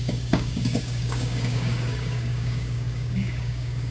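Sliced onion, leeks and bell peppers dropped by hand into a pot of hot olive oil and garlic: a few knocks as the pieces land in the first second or so, with a steady sizzle as they start to sauté.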